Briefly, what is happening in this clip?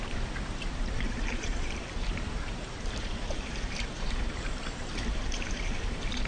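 Canoe being paddled.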